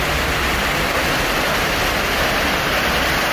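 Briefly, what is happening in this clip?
Small waves breaking and washing up a sandy shore: a steady, even rush of surf.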